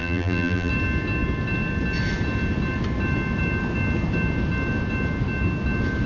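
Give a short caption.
A CSX freight train rolling past with a steady heavy rumble of wheels and cars.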